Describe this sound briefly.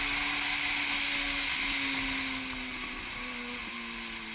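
Motorcycle engine running at track speed, its pitch rising and falling slowly with the throttle.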